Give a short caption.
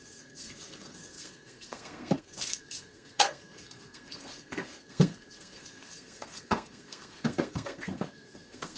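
Floor squeegee on a wooden handle pushing water across wet floor tiles.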